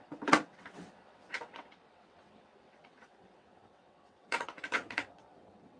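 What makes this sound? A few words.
cordless drill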